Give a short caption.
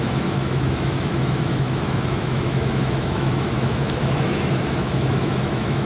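Steady low rumble with a constant hum, unchanging throughout.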